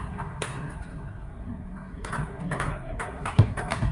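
Table tennis ball ticking on the table and bats: a few sharp clicks, spaced out at first and coming closer together in the second half.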